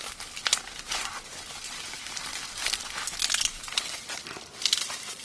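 Bubble-wrap packaging crinkling as it is handled, with irregular sharp crackles.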